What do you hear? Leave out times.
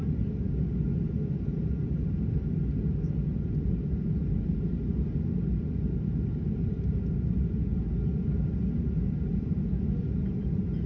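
Inside the cabin of a Boeing 737-800 taxiing: a steady low rumble from the CFM56 engines at idle and the rolling airframe, with faint steady whine tones above it.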